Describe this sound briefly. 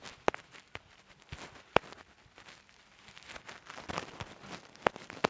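Irregular sharp taps of a fingertip on a phone touchscreen while drawing, about half a dozen.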